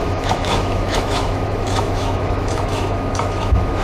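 Chef's knife cutting leek on a wooden cutting board: a few soft, sparse taps of the blade, with two sharper knocks near the end.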